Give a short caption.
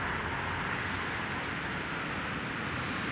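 Steady road traffic noise, a hiss of passing cars.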